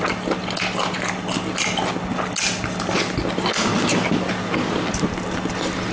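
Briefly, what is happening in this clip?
Close-miked eating sounds: a person chewing and smacking on food.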